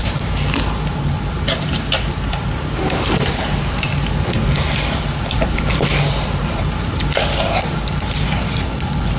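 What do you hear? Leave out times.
A wooden spoon stirring thick cake batter in a ceramic bowl.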